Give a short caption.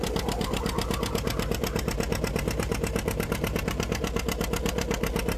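1943 John Deere B's two-cylinder engine running steadily under load as the tractor pulls down the track, with a fast, even exhaust beat.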